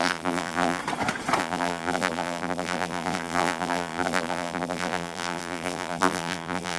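Children's running footsteps on stone alley paving: a quick, irregular patter of shoe strikes that eases slightly near the end.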